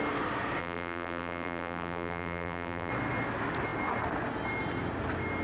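Reversing alarm of a minibus ambulance, giving short high beeps again and again over the low hum of its running engine as it manoeuvres.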